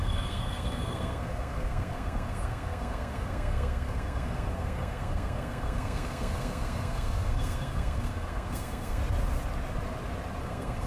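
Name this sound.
background noise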